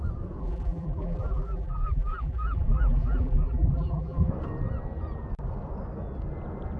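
A bird calling in a quick run of about eight short notes, roughly three a second, early in the stretch, over steady wind rumble on the microphone.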